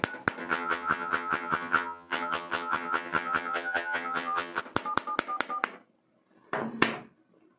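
Smartphone dialer keypad tones as digits are tapped in quickly, about five presses a second for some six seconds, each a short two-tone DTMF beep from the phone's speaker. About a second after the beeps stop comes a brief handling knock.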